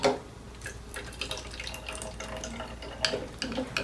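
Water pushed from a plastic syringe trickling and dripping faintly into a small plastic sample bottle, with a few light clicks from the syringe and bottle being handled.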